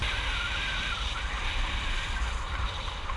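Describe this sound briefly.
Wind buffeting the action camera's microphone and skis hissing and scraping over packed snow during a fast downhill run.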